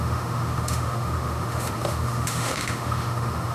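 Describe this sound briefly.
Instant noodle cup being turned over in the hands: a few light taps, rubs and scrapes of fingers on the cup.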